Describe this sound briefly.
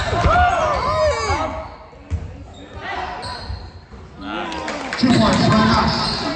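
Basketball game sounds in a gym: a ball bouncing on the hardwood court, mixed with players' and spectators' voices.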